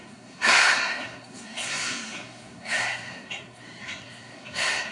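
A woman breathing hard, catching her breath after a round of box jumps: four heavy, noisy breaths a second or more apart.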